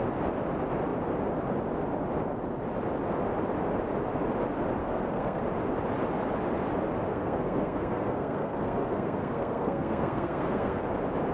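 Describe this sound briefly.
Steady rush of wind over a camera microphone mounted on a hang glider in flight. The noise is loud and even throughout, with no breaks.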